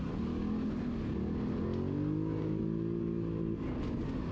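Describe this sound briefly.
2021 Polaris Sportsman 850 ATV's twin-cylinder engine running as the quad is ridden along a trail, steady stretches broken by repeated rises and falls in revs as the throttle is worked.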